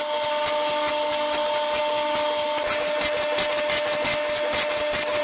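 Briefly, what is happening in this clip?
Boyar-Schultz surface grinder running: a steady whine with a dense fine ticking.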